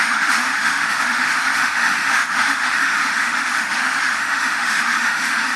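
A large flock of domestic ducks quacking all together, a steady chorus of overlapping quacks.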